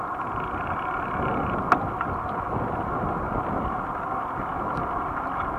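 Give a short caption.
Steady wind buffeting and road rumble picked up by a camera riding on a moving bicycle.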